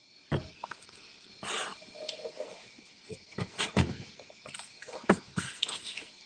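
Handling noises from a rebuilt Garrett GT3782VA turbocharger as it is picked up and turned around in the hands: irregular knocks and bumps of the metal housing with short rubbing and rustling sounds. A faint steady high hum lies underneath.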